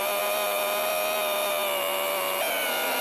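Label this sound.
snowmobile engine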